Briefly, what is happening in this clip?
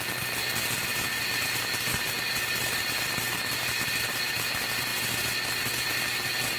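Steady electrical hum with a thin high whine and hiss from a running homemade Tesla coil and ultrasonic-transducer test rig.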